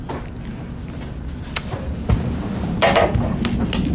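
Handling noise on a smartphone microphone: a quiet room, then a few sharp knocks and rustles in the last second and a half as the phone is moved about.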